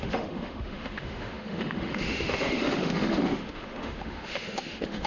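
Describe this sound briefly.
Wind rushing over the microphone and tyres rolling over a dirt and rock trail as a mountain bike descends, with the bike rattling over the rough ground.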